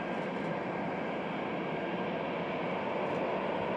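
Boeing 747-400 freighter's jet engines running during pushback, heard from a distance as a steady, even roar with a faint high whine that fades about a second in.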